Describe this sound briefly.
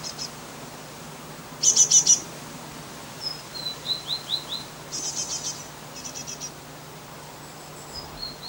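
Great tits calling: many short bursts of rapid, high chirping notes repeated at irregular intervals, three of them much louder than the rest. A steady low hum runs underneath.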